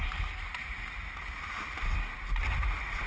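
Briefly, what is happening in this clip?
Ice hockey skates scraping and carving on rink ice, with sharp clacks from sticks and puck now and then, heard through a GoPro action camera with a low rumble underneath.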